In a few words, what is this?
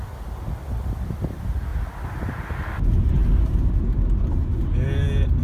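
car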